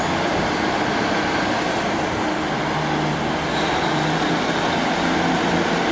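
Diesel multiple unit's underfloor engines running with a steady low hum; a faint high-pitched tone joins about four seconds in.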